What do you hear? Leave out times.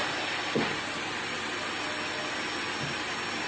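Vacuum cleaner running steadily, with a few sharp knocks.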